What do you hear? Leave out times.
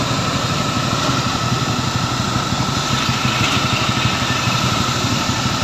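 Fire engine running steadily to drive its water pump, with hoses charged, a constant high whine and a low rumble.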